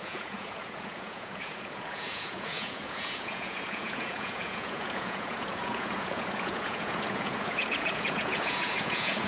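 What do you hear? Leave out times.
Shallow stream running over rocks, a steady rush of water that grows slowly louder.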